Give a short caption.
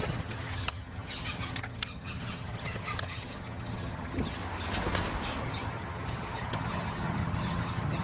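Australian king parrots pecking and husking seed on a metal feeding tray: scattered sharp clicks and taps, over a steady low hum.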